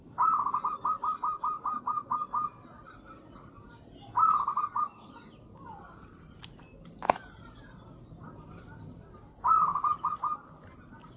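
A bird calling in three runs of quick, evenly repeated short notes, each run starting slightly higher and settling. The first run is the longest, at about a dozen notes. A single sharp click falls midway.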